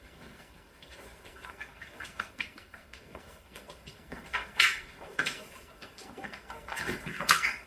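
Dogs scuffling in play: paws and claws patter, tick and scrape on a vinyl floor and cloth cushions, with brief louder rustling scuffles and a low bump near the end.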